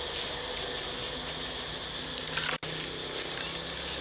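Dry coconut-leaf midribs rustling and clicking lightly as a bundle of them is handled and bound with string into a stick broom, a few soft ticks over a steady low hum.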